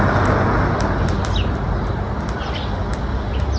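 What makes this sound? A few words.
blowing pipe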